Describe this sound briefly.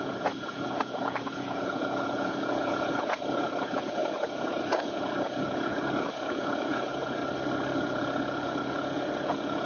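Honda FTR223's air-cooled single-cylinder four-stroke engine running at a steady cruise, heard from a camera mounted on the moving motorcycle. Wind noise on the microphone is loud, with scattered sharp pops over the steady engine note.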